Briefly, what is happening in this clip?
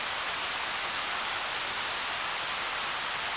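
Steady rush of a shallow, rocky mountain river flowing over rocks, an even hiss with no distinct events.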